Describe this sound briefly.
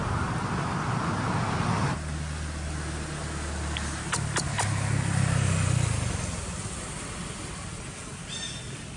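Background noise of a motor vehicle running.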